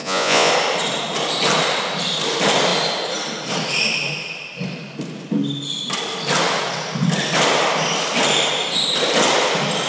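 Hardball doubles squash rally: a string of sharp hits of the hard ball off racquets and the court walls, roughly one or two a second, echoing in the enclosed court, with short high squeaks of shoes on the floor between the hits.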